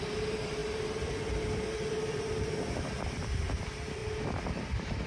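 Norwegian El 18 electric locomotive heard at close range: a steady mid-pitched hum that stops about four and a half seconds in, over a low rumble with wind on the microphone. There are a couple of faint clicks near the end.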